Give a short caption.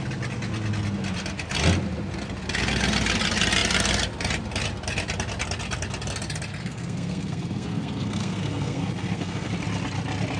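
Ford 427 V8 engines of 1963 Ford Galaxie 500 race cars running, mostly at a steady idle with throttle blips.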